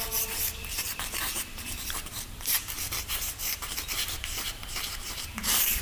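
Chalk tapping and scratching on a chalkboard as words are written by hand, in short strokes. Near the end comes a longer stroke as the words are underlined.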